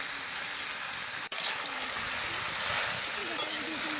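Chicken, potato and cauliflower curry sizzling steadily in a large aluminium pan. Near the end a metal spatula clinks and scrapes as the pan is stirred.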